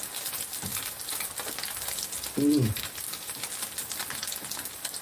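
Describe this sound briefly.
Kimchi pancake sizzling in a frying pan on a portable gas burner, a steady fine crackle.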